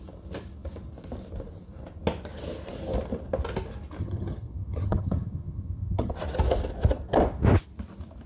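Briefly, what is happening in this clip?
Cardboard box and clear plastic blister packaging being handled: repeated clicks, taps and crinkles of stiff plastic.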